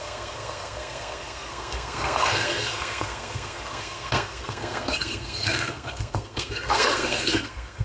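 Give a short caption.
Beef and masala curry sizzling in a metal pot, just after tomato puree has gone in with the fried meat and spices.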